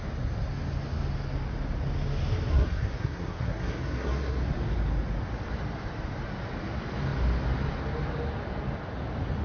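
Wind rumbling on the microphone in uneven gusts, over a steady wash of distant city noise.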